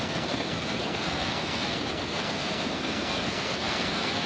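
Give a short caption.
Floodwater pouring over a dam's open flap gate and crashing into the spillway below: a loud, steady rush of turbulent whitewater.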